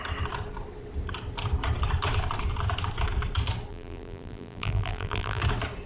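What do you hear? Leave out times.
Typing on a computer keyboard.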